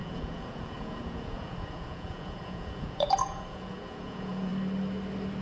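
Steady background hiss and low hum, which swells slightly about four and a half seconds in, with one short chirping blip a little over three seconds in.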